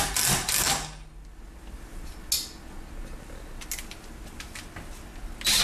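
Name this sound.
impact driver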